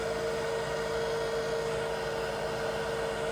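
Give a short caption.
Handheld hair dryer blowing steadily, with a whine in its motor noise.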